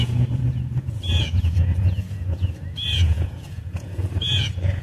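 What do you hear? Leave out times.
A bird calling outdoors.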